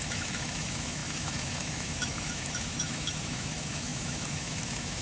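Olive oil sizzling steadily in a frying pan with garlic and shallot as diced ham and Chinese sausage are tipped in from a bowl, with a few light clicks of chopsticks and pieces against the bowl and pan.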